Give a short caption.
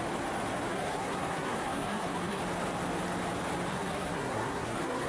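Amtrak Pacific Surfliner bilevel passenger cars rolling past close by as the train pulls out: a loud, steady rolling noise of wheels on rail, with a faint steady hum under it.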